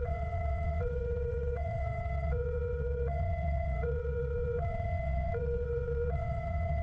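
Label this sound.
level crossing alarm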